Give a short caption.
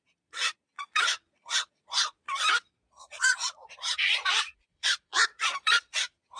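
Black-crowned night herons calling with short repeated calls.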